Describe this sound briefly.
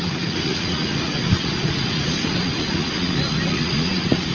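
A steady low engine drone from a motor running nearby, over open-air background noise.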